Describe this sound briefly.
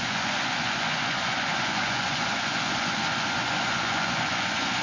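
Claas Lexion 8700 combine harvester running at full work while combining grain maize: a loud, steady machinery rush from the engine, threshing gear and maize header, with a faint steady whine.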